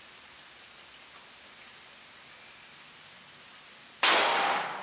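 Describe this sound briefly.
A steady light hiss of rain.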